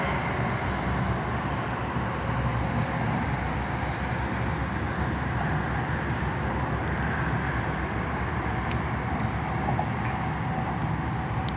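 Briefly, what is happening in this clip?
Steady rumbling outdoor background noise that holds an even level throughout.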